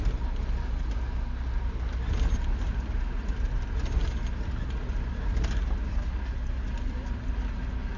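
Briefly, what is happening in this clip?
Car driving on a gravel dirt road, heard from inside the cabin: a steady engine hum over a heavy low road rumble, with scattered clicks and rattles.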